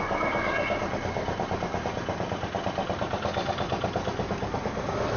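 An engine idling faintly with a steady, rapid, even pulse, plus a single sharp click near the end.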